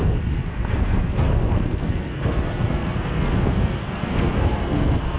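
Steady wind rumble on a moving action camera's microphone, mixed with city street traffic noise.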